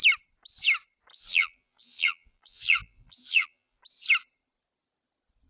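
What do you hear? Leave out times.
Golden eagle calling close to the microphone.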